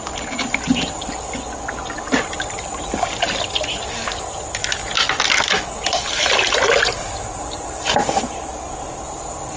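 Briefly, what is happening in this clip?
Hands splashing and sloshing in shallow river water while rinsing freshwater mussels.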